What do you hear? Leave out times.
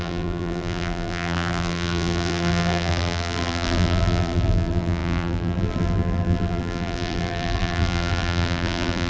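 Goblin 700 radio-controlled helicopter flying: a steady whine from its motor and main rotor.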